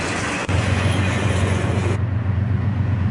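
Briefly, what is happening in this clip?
Freight train of double-stack intermodal well cars and boxcars rolling past: a steady rushing rumble of steel wheels on the rails with clicks over the joints.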